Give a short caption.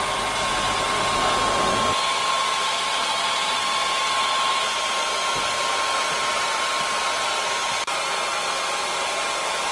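Longer B1 30 W diode laser cutting plywood: a steady blowing hiss from its air assist and head fan.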